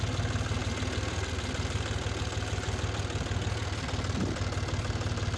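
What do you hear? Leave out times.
Small farm tractor's engine running steadily at a low, even idle-like speed, a constant deep drone with a fast pulse.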